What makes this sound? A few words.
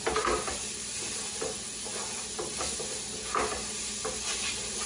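stirring pan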